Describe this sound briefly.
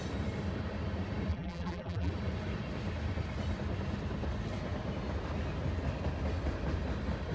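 Freight cars of a long 153-car mixed manifest train rolling past.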